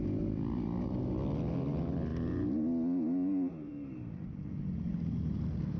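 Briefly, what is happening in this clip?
2012 Kawasaki KX250F's four-stroke single-cylinder engine heard on board while riding a motocross track, the engine note repeatedly rising and falling as the throttle opens and shuts through the gears.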